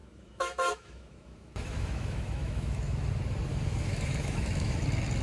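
A Honda Civic's engine running close by, a steady low rumble that starts abruptly about two seconds in. Before it there is a brief double tone.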